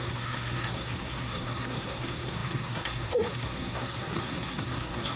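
Light rain falling steadily, a soft even hiss with scattered faint drip ticks. About three seconds in comes a child's brief vocal sound that falls in pitch.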